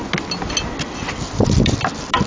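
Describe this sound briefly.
Irregular clicks and knocks of an antique Willcox & Gibbs sewing machine's cast-iron hand crank and wooden case being handled, metal and wood knocking together at uneven intervals.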